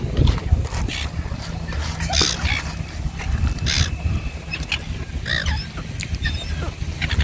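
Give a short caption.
Silver gulls calling in many short squawks, over wind rumbling on the microphone.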